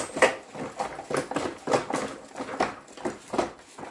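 Irregular metallic clunking and knocking, about three knocks a second, as a classic Austin Mini rear radius arm is rocked back and forth by its hub to work it out of a rusty rear subframe.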